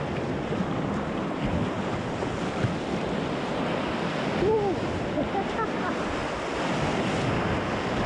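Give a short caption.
Steady loud rush of whitewater rapids churning around a kayak, heard close from a camera on the boat.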